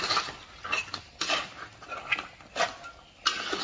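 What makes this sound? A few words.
spatula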